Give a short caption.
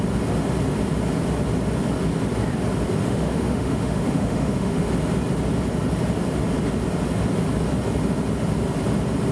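Steady cabin noise of a Boeing 707 in flight: the drone of its Pratt & Whitney JT3D turbofan engines mixed with airflow rush, unchanging throughout.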